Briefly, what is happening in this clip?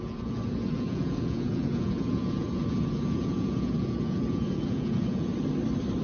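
Hydraulic scrap-metal baler running, its hydraulic pump and motor giving a steady hum.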